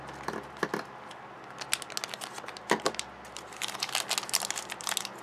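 Small red plastic wrapper crinkling in the hands as it is unwrapped, with irregular crackles throughout.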